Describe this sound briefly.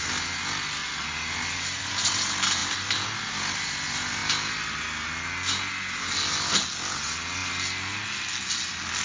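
Honda UMK450T brush cutter's GX50 four-stroke engine running under load as its two-tooth blade cuts through tall grass.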